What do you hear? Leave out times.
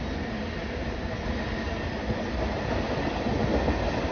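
BNSF freight train's tank cars and autorack rolling past: a steady rumble of steel wheels on rail, with no horn or engine standing out.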